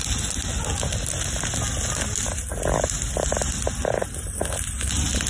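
Frogs croaking outdoors at night, with a short run of croaks about three to four seconds in. Underneath are a steady low rumble and scattered sharp crackles from chicken drumsticks grilling over glowing charcoal.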